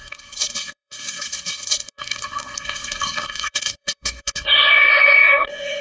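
Shaved ice being spooned and poured into a watermelon bowl, a crackling rustle with many small clicks. Then a cat meows once, about a second long and slightly falling in pitch, the loudest sound, near the end.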